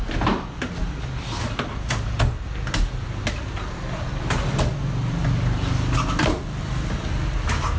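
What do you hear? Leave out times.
Irregular clicks and knocks of handling work on a car during detailing, over a steady low rumble.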